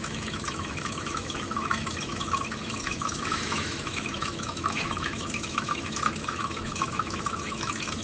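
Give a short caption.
Aquarium filter circulating water: a steady trickle and splash of falling water with a constant patter of small drips and bubbles.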